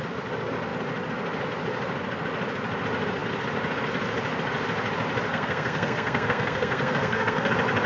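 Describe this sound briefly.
A miniature passenger train double-headed by two steam locomotives, a 4-4-2 Atlantic and a 4-8-4, running toward the listener and growing steadily louder as it approaches.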